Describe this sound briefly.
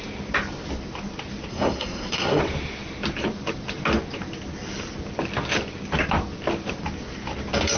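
Scattered clicks, knocks and rustling of power-supply cables being handled and plugged in: plastic connectors pushed into a motherboard and graphics card, and sleeved cables rubbing.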